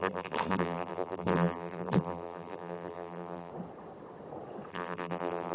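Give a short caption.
Paddling a Jackson Cuda 14 sit-on-top kayak through breaking surf: a constant wash of churning water, broken by sharp splashes and slaps of waves and paddle strokes.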